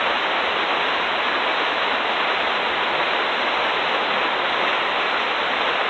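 Steady rain falling, an even hiss with no separate knocks or clicks.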